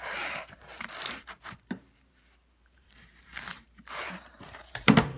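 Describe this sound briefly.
Scissors cutting through a closed-cell foam pool noodle on a plastic cutting board: a run of irregular crunching, tearing snips.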